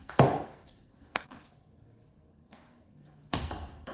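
Table tennis ball clicking sharply off bats and table in a rally: two clicks in the first second and a half, a pause of about two seconds, then a loud hit near the end followed by quick clicks as the next rally starts.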